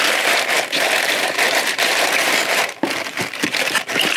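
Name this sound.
plastic bag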